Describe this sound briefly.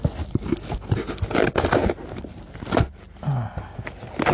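Irregular knocks, cracks and scrapes of hard pieces being handled and pried apart, some strokes loud and ringing briefly, over a steady low hum.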